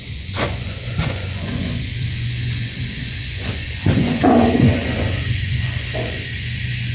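Steady background hiss with a faint low hum, broken by a few light knocks and a brief murmur about four and a half seconds in.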